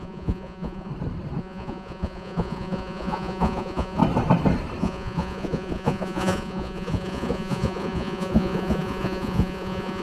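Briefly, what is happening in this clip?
Flåm Railway passenger train running along the track, a steady rumble with scattered wheel knocks over the rail joints.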